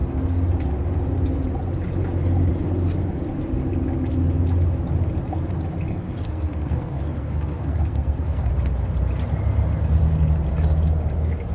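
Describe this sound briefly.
Water trickling and pouring over a steady low hum.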